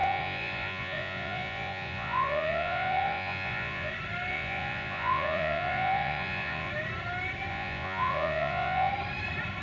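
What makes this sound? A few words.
siren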